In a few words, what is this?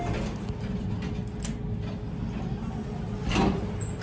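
elevator chime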